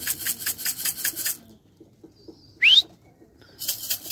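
A flock of loft pigeons flying close overhead, their wings beating in a fast, even flutter of about seven strokes a second. The flutter stops about one and a half seconds in and comes back near the end. In the gap there is a single short whistle rising in pitch, the loudest sound.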